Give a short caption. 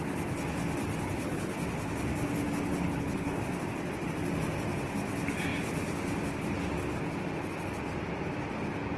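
Graphite pencil scratching and rubbing continuously on drawing paper as a portrait is shaded, over a faint low hum.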